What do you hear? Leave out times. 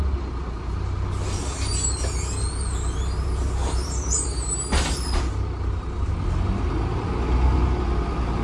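Transbus Trident double-decker bus running under way, heard from inside the lower deck: a steady low engine and drivetrain sound with pitch glides as it changes speed.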